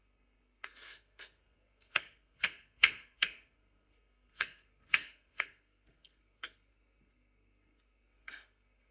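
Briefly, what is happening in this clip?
Small kitchen knife dicing peeled tomatoes on a wooden cutting board.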